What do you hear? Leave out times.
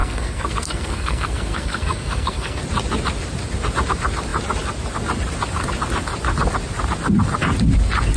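Guinea pigs munching fresh cut grass, a fast steady run of small crunchy chews.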